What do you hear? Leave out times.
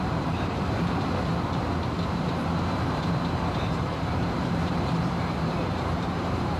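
A JR West Shin-Kaisoku (new rapid) electric train heard from inside the carriage while running at speed: a steady rumble of the running gear on the rails with a low hum.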